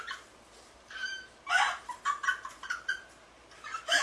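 A woman's high-pitched squealing laughter in short bursts: two longer squeals about a second in, then a quick run of giggles, a few a second.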